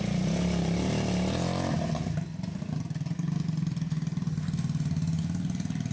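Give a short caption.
Small engine of a homemade buggy running steadily.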